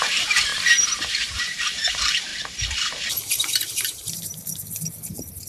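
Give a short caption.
Black plastic mulch film crackling and crinkling as a hand-pulled mulch layer unrolls it over a soil ridge.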